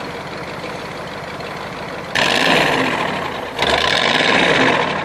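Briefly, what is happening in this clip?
Off-road 4x4's engine running steadily.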